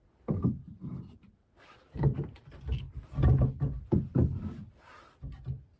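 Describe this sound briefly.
Split firewood being loaded into the firebox of a brick sauna stove: irregular wooden knocks and clunks as logs hit each other and the firebox, some sharp and loud, with short pauses between.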